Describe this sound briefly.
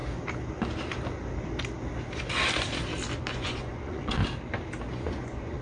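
Close-up eating sounds: chewing with small mouth clicks while fingers pick at crumbs in a paper bowl.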